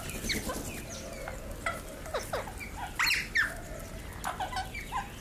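A flock of rose-ringed parakeets calling: many short, sharp calls that slide downward in pitch, scattered and overlapping, with a louder cluster about three seconds in.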